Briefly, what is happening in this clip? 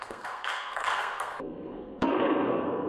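Table tennis ball clicking off paddles and the table in a fast rally, with an irregular run of sharp hits that echo in a large hall.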